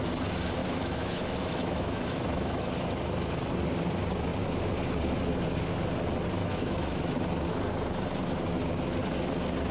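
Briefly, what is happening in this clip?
A U.S. Coast Guard MH-65 Dolphin helicopter hovering close overhead. Its rotors and twin turbine engines run with a loud, steady drone throughout.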